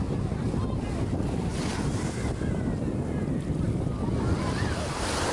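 Wind buffeting the microphone over waves washing ashore; the hiss of the wash swells about two seconds in and again near the end.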